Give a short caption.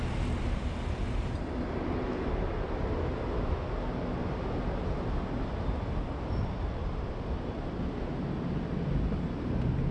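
City road traffic heard from a car: an even rush of traffic noise with a steady low engine hum.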